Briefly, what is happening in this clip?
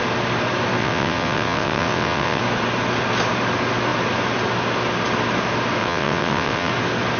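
Steady hum and hiss of a running machine, fan-like.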